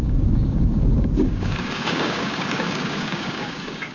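Steady low rumble of road and engine noise inside a Peugeot car's cabin at motorway speed. A little under two seconds in, it gives way to a thinner, even hiss.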